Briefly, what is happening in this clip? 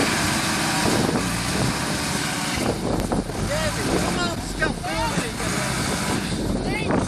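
A minibus engine running as the bus is being pushed out of mud where it is stuck.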